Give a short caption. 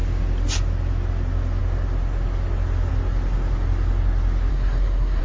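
Tour boat's engine running steadily, a low rumble.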